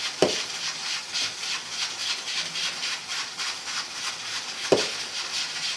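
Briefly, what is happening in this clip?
Large pot of salted water at a rolling boil, bubbling with a steady fast-pulsing hiss.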